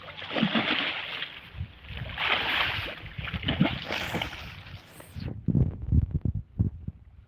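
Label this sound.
fish splashing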